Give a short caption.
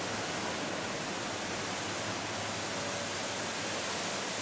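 Water pouring from the Rain Oculus, Marina Bay Sands' giant acrylic bowl, into the pool below as a loud, steady indoor waterfall.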